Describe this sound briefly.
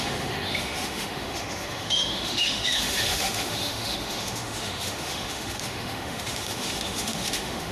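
Small songbirds, blue tits and great tits, giving short high chirps on and off over a steady low background rumble.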